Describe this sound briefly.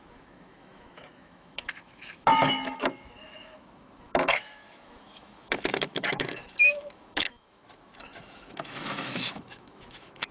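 Metal parts of an old HMV gramophone being handled.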